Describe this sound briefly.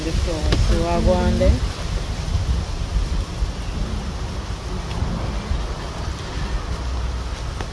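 Carrot being grated on a hand-held metal grater into a plastic basin.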